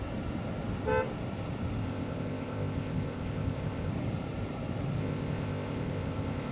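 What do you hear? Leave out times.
Steady rumble of a car heard from inside the cabin.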